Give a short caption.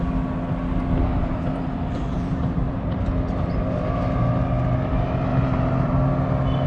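A motor engine running steadily.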